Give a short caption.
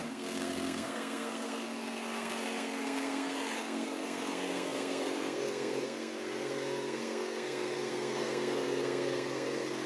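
Corded jigsaw running loudly and steadily as its blade cuts through a wood panel.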